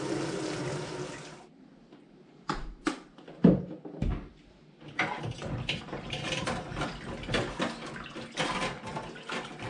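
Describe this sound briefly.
Washing up by hand at a stainless steel sink.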